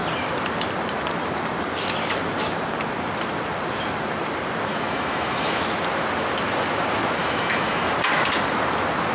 Ascending 80 feet, above the tree canopy, up a sensor-laden flux tower with a researcher from the University of Wisconsin. Metal sounds are from the climbing harness hardware. Generator buzz, birds, slight breeze in trees.
Wisconsin, United States of America